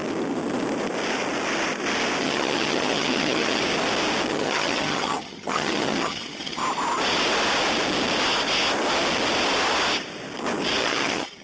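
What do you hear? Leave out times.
Loud, steady rushing noise of a downhill ski run.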